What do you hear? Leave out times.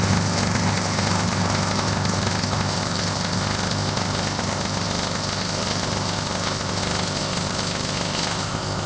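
Mountfield M1 Monarch rotavator's 4 hp Briggs & Stratton single-cylinder engine running steadily.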